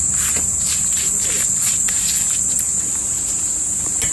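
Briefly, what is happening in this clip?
A steady, high-pitched insect chorus.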